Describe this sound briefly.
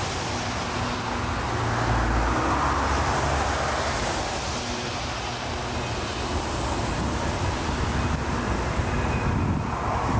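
Airbus A319 twin jet engines at takeoff power on a wet runway, a broad, loud roar that swells and fades slowly.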